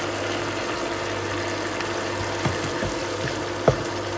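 Beef strips simmering in a little sauce in a pan, stirred with a wooden spatula that knocks against the pan a few times, the sharpest knock near the end. A steady low hum runs underneath.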